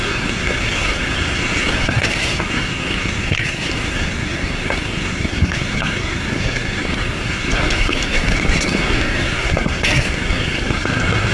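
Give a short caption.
Dirt bike engine running as the bike rides along a rough dirt road, with scattered sharp clattering knocks.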